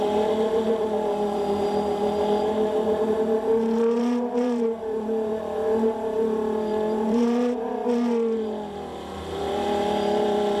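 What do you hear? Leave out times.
Quadcopter drone's motors and propellers whirring steadily in flight, heard through the drone's onboard camera.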